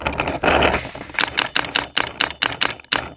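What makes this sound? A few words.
paintball marker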